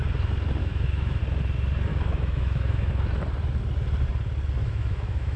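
Motorcycle engine running steadily with a low, even note.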